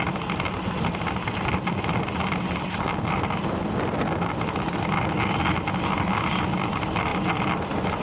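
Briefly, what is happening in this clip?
Steady rolling noise of a bicycle on a tarmac road: tyre rumble mixed with wind on the microphone, with a few small clicks from bumps.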